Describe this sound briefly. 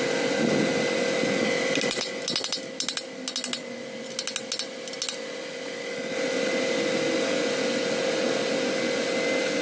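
Hammer striking a steel plug driver to seat brass core plugs into a Ford 351 Windsor cast-iron engine block.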